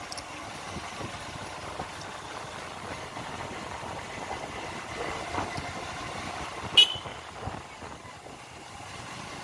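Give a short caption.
Busy city street traffic: a steady din of engines and road noise, with horns tooting now and then.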